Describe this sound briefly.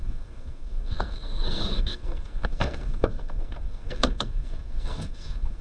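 Wind rumbling on the microphone, with repeated knocks and clunks as a framed solar panel and its plastic mounting brackets are handled on a camper van's roof.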